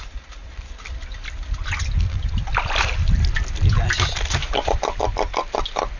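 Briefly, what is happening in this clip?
Water sloshing and trickling around a small wooden boat.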